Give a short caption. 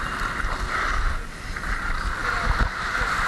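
Wind rushing over a helmet camera's microphone while skiing downhill: a steady rushing hiss with scattered low thumps and rumble from the ride over the snow.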